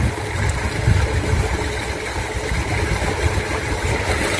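Water running along a shallow concrete irrigation ditch, an even rushing hiss over a steady low rumble.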